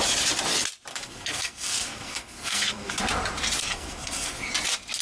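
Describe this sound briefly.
Irregular clicks, taps and rustles of library items, books and plastic DVD cases, being picked up, handled and set down on a check-in counter.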